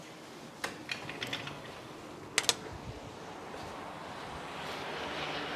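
Footsteps climbing indoor stairs: a few faint taps and clicks, with two sharp clicks close together about two and a half seconds in, then a soft hiss that slowly grows near the end.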